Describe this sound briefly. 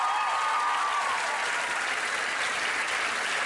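Audience applauding steadily.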